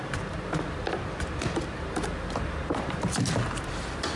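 Scattered light taps and knocks from hands moving cup-noodle containers and a tin can around a plastic basket, about half a dozen in all, with the loudest knock about three and a half seconds in.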